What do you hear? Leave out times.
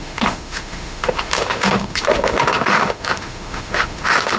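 Small plastic tool case being handled and closed over a toolbox of metal tools.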